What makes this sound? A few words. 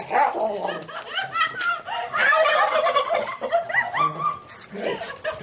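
dog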